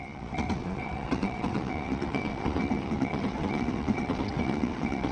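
Japanese level-crossing warning bell ringing about three times a second, over the rumble and wheel clatter of a Tobu Railway train running past the crossing.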